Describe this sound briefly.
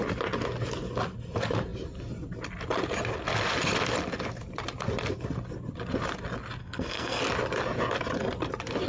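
Rustling and crinkling handling noise with scattered small clicks, coming in irregular bursts.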